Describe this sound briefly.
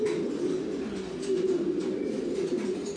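A loftful of Buchon Gaditano pouter pigeons cooing at once, a continuous tangle of overlapping low coos with no break. A few sharp clicks stand out now and then.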